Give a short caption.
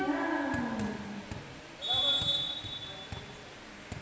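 Players' voices calling out in a large gym hall.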